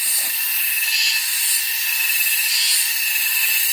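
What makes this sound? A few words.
insects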